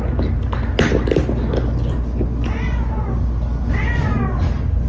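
A cat meowing about three times, short calls that rise and fall in pitch, with two sharp clicks about a second in.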